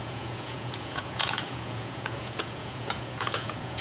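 Small plastic mixing cups being handled and set down on the work table, making scattered light clicks and taps, with a quick cluster about a second in and another near the end.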